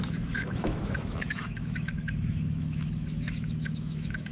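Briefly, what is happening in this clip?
A steady low hum with many scattered faint clicks and ticks.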